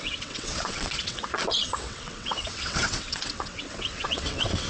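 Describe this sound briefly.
Small flock of chickens foraging.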